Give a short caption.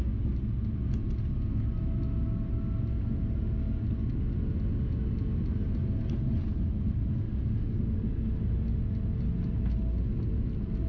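Cabin noise of a Bombardier CRJ-200 regional jet on its takeoff roll and liftoff: a loud, steady rumble from the runway and its two rear-mounted General Electric CF34 turbofans at takeoff thrust.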